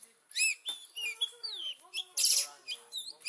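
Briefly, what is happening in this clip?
Caged long-tailed shrike (cendet) singing.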